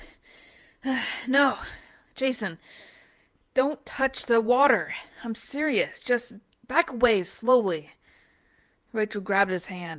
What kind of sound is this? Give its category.
Speech > Solo speech